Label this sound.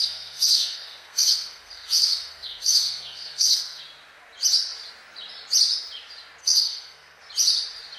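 house sparrow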